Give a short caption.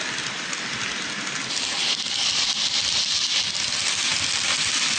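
N gauge model trains running on layout track: a steady hissing rattle of small wheels on rail and motor whir.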